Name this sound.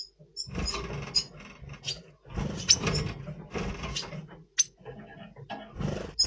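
red siskin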